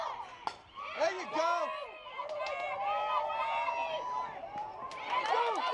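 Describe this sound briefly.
Several girls' voices chanting and cheering together, overlapping.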